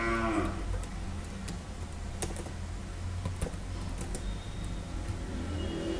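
A few scattered keystrokes on a computer keyboard, over a steady low hum.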